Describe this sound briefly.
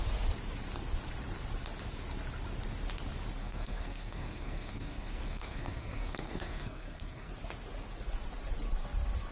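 Light metallic clicks and clatter of a folding metal camp grill being unfolded and handled, with a pan set on it, over a steady high hiss.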